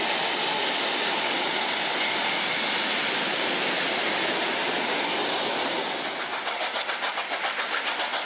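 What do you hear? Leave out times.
A train running.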